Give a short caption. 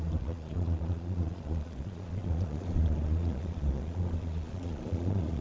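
Thunderstorm: rain falling with thunder rumbling low.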